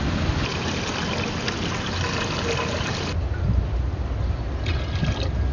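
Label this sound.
pouring water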